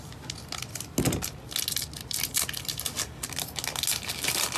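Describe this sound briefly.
Crinkly plastic packaging of Pokémon trading cards being torn open and crumpled.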